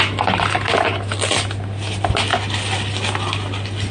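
Clear plastic packaging crinkling and crackling as it is handled. There is a quick run of crackles in the first second and a half and two more about two and a half seconds in, then just a faint low hum.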